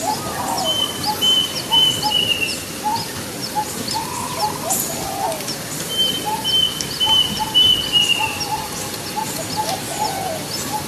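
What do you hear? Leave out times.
Birds singing outdoors.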